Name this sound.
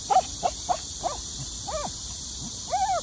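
dog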